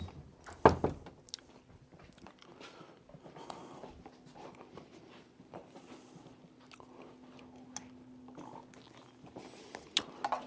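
Footsteps with scattered light knocks and rustles, and one sharper knock about half a second in. A faint steady hum comes in about three seconds in.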